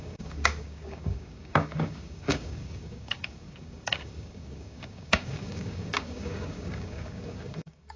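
Handling noise from a white USB power cable being laid out and plugged into a small pan-tilt CCTV camera: a series of sharp clicks and light knocks, irregularly spaced, over a low rumble.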